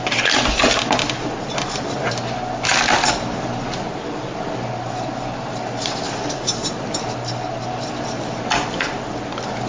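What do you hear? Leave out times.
Unboxing handling noises: a cardboard box and plastic packaging rustling and scraping, with irregular clicks and light clatters as a CPU cooler's heatsink is lifted out and handled. It is busiest in bursts.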